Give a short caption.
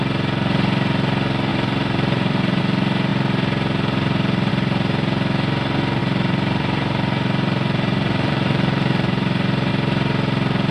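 Small engine running steadily at a constant speed, with an even, unchanging hum.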